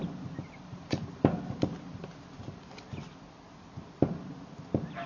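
Coturnix quail pecking at a hanging cucumber end. Their beaks strike the cucumber and the hard surface behind it in about eight sharp, irregular knocks.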